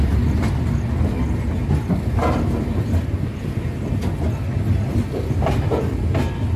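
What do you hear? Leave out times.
Express train coaches rolling along a station platform, heard from the open doorway: a steady low rumble with irregular sharp clicks and knocks from the wheels on the track.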